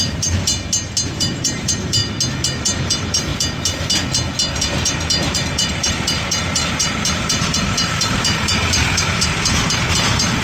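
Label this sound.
level crossing bell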